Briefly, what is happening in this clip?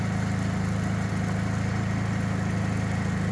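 Wisconsin THD air-cooled engine running steadily.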